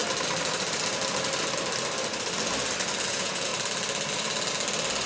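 Engines of a procession of Vespa and Lambretta scooters running as they ride slowly past, a dense, steady, rattly mix of many engines at once.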